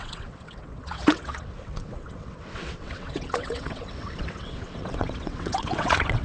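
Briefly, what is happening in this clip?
Water splashing in short, irregular bursts as a hooked smallmouth bass thrashes at the surface while being landed.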